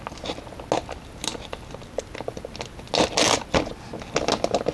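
Crinkling of a plastic Berkley PowerBait soft-bait pouch as fingers dig inside for a bait. There is a sharp click about a second in and a louder burst of crinkling a little after three seconds.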